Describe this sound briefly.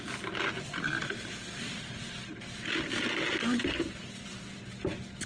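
Eating and table-handling sounds: a fork against a foam takeout clamshell, the foam lid being shut, and scattered clicks, scrapes and rustles.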